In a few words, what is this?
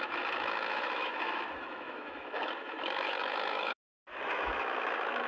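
toy motor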